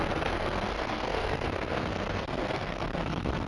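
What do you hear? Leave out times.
IMCA dirt modified race car's V8 engine heard from inside the car at racing speed, loud and continuous, its pitch rising and falling as the throttle is worked.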